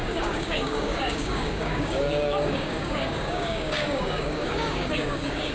Civitavecchia, platform - white arrow
a group of tourist discussing the possibilities and cost of upgrading their tickets from a regular train to an express train. the train is idling on a platform nearby, projecting a loud, high-pitched buzz. you could see that the noise was disturbing for the people, most of them being distracted, frowning and having difficulties to communicate due to it.
Rome, Italy, September 2014